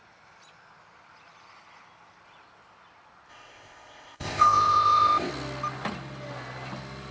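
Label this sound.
track loader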